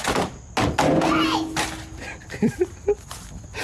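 Toy RC monster truck clattering over a jump and landing: two sharp thuds about a second in, then a few lighter knocks.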